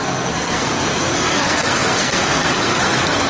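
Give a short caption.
Car wash polish tunnel in operation: the Peco wrap/top brush combo and mitter spinning and slapping against a pickup truck, a steady mechanical rumble.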